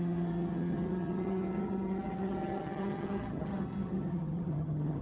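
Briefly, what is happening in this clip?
A 1997 Honda Civic 1.5's four-cylinder engine, heard from inside the cabin of the race car at full race pace. Its revs climb slowly through long pulls.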